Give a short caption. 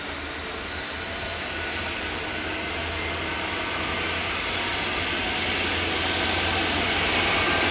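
DB Class 218 diesel-hydraulic locomotive approaching with its engine growing steadily louder.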